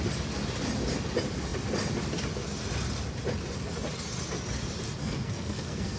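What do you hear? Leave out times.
Freight train of boxcars and tank cars rolling past with a steady rumble, its wheels clicking and clanking irregularly over the rail joints and the crossing.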